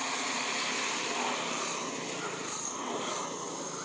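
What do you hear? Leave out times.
Steady outdoor forest ambience: an even background hiss, with faint high insect tones at times.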